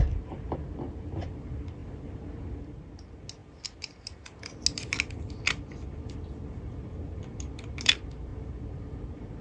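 Small plastic toy dishes and a miniature plastic dish rack clicking and tapping as they are handled, with a quick run of clicks in the middle and one sharper click later on.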